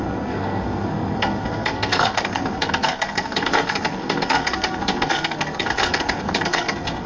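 A mechanical sound automaton clattering: rapid, uneven clicks and taps that start about one and a half seconds in, over a steady low hum.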